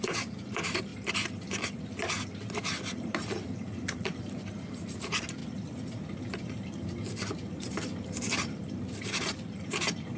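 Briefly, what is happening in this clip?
Kitchen food preparation: scattered sharp clinks and taps of a spoon and utensils against a metal pot and bowl, with liquid dripping.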